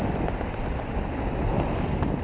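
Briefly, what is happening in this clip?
Wind rushing over a paraglider pilot's camera microphone in flight: a steady, rumbling wind noise, heaviest in the low end, swelling and easing in gusts.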